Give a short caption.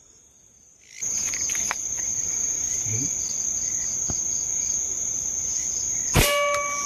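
Night-time insect chorus.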